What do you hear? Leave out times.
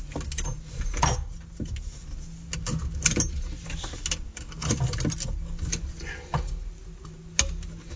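Hand tools and metal fittings clicking and rattling irregularly as the throttle and oil-injection cables are unhooked from their brackets on a Sea-Doo RX DI 951 engine, with a steady low hum underneath.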